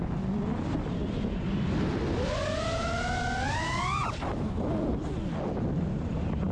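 Geprc Mark 5 five-inch FPV quadcopter's brushless motors and propellers whining, rising in pitch for about two seconds as the throttle comes up, then cut off sharply about four seconds in. Underneath is steady wind and prop-wash rush on the onboard camera's microphone, and the whine climbs again near the end.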